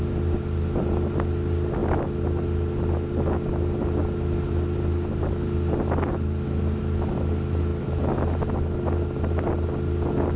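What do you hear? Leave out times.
Tour boat's engine running at a steady cruise, a constant low drone, with frequent short splashes of water from the hull and wake and wind on the microphone.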